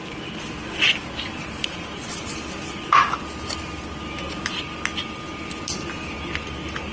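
Small metal clicks and taps of steel tweezers working against a brass lock cylinder held in the hand, as pins and springs are picked out of it. The clicks are sparse, and a sharper one about two and a half seconds in leaves a faint ringing after it.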